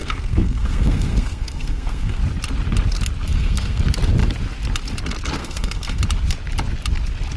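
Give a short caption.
Giant Trance full-suspension mountain bike riding down a dirt singletrack: tyres rolling over the trail with a steady low rumble, and frequent clicks and rattles from the bike over bumps.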